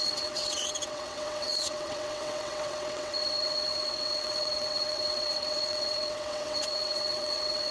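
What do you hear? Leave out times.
Light clicks and knocks of a cutting tool being handled and set at a small metal lathe.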